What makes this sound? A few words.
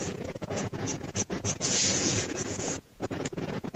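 pencil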